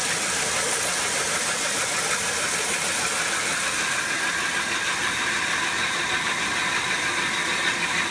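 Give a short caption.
Yongwon SP300 cone crusher running under load as gravel is fed into its bowl and crushed: a loud, steady mechanical din.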